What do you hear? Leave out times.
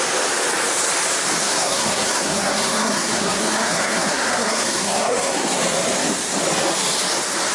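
High-pressure water jet from a self-service car-wash spray wand hitting a car's body and wheel, a continuous hiss and rush that swells and fades as the jet is swept along.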